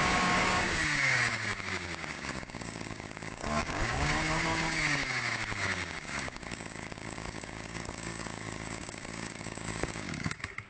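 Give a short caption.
Ryobi 2620 two-stroke brush cutter engine running at idle.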